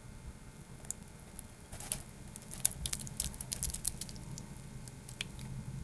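Curdled soy milk sliding out of a glass bowl into a paper-towel-lined mesh strainer: faint wet squishing and patter, with a run of small crackling ticks from about one and a half seconds in.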